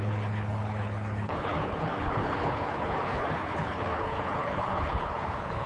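Union Pacific 844, a 4-8-4 steam locomotive, working its train away from a stop with a steady rushing roar of exhaust and steam. A low steady hum stops about one and a half seconds in, when the roar takes over.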